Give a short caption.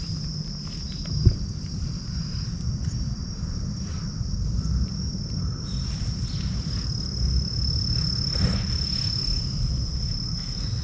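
Steady, high-pitched drone of insects, over a low rumble and a few faint clicks.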